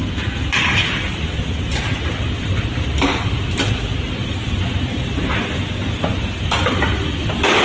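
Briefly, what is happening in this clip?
Hand-pump pressure sprayer spraying insecticide in short hissing bursts.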